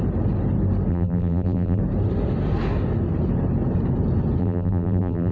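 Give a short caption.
Steady road and engine noise of a car driving along the highway.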